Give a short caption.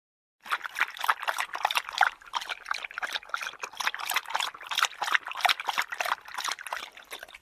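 A dog barking.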